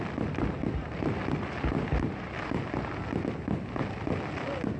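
Aerial firework shells bursting one after another, an irregular string of sharp bangs about three to four a second.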